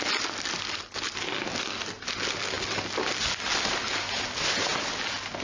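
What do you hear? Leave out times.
Black plastic shipping bag and bubble wrap crinkling and rustling as a parcel is pulled open by hand, the box inside being drawn out of its wrapping.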